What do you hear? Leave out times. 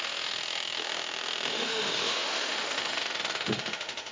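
Loud steady machine noise from construction work.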